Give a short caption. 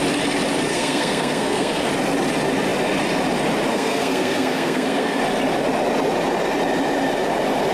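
Class 47 diesel locomotive, its Sulzer twin-bank engine working under power, hauling its coaches out past the platform with steady rumbling wheel and rail noise.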